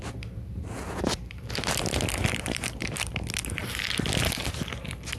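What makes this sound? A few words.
insulation sheet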